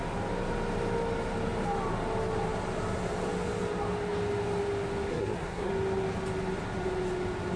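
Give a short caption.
Running noise of a JR West 221 series train, heard from inside a motor car with MT64 traction motors. A motor whine falls steadily in pitch over the running noise as the train slows.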